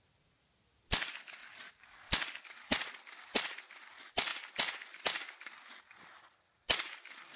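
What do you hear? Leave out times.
AR-style rifle fired semi-automatically in strings of sharp cracks, each with a short echo.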